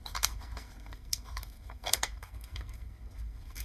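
Paper sticker sheet being handled and stickers peeled from their backing: irregular short crackles and crinkles of paper, the sharpest a couple of seconds in.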